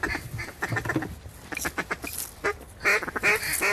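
Duck quacking: runs of short quacks in quick succession, loudest near the end.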